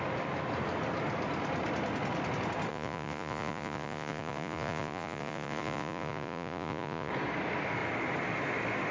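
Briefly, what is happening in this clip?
Air blower of a diesel-fired bitumen tank burner running steadily, with a faint steady whine over its hum.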